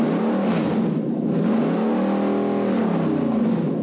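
Toyota 3UZ V8 on an engine stand running on a newly built wiring harness and Link ECU, being revved through its drive-by-wire throttle: the engine speed climbs and falls back about three times.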